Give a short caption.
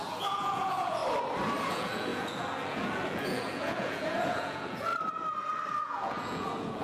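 Dodgeballs thrown, hitting players and bouncing on a wooden sports-hall floor in a rapid, irregular run of knocks, with players' voices in a large hall.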